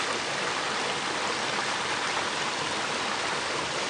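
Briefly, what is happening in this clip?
Steady rushing of flowing water from a stream or waterfall.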